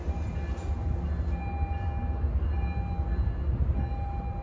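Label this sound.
train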